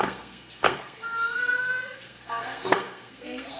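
A baby vocalising: one drawn-out, even-pitched coo or squeal of about a second, then a shorter bit of voicing, with a few sharp knocks in between.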